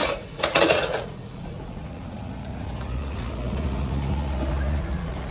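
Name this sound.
car engine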